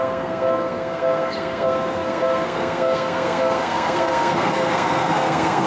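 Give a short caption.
A level-crossing bell rings in steady pulses as a yellow Seibu Ikebukuro Line commuter train approaches.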